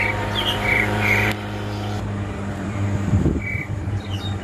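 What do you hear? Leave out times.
Wild white-shouldered starling (jalak Hongkong) calling in short, irregular chirps and squawks. A steady low mechanical hum, like a motor running, sounds underneath throughout.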